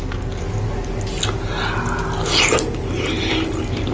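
Close-miked wet chewing of a mouthful of fufu and egusi soup, with a few sharp wet mouth clicks, the loudest a little under three seconds in.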